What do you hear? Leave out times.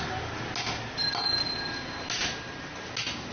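Butcher's cleaver chopping through a goat leg on a wooden stump chopping block.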